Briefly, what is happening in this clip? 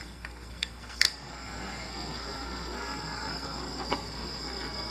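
Handheld butane torch.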